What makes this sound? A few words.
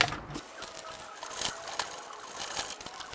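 scrubbing brush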